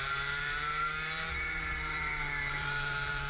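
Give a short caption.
Go-kart engine heard onboard, running hard and repeatedly rising and falling in pitch: it climbs along the straights and drops as the kart slows for corners.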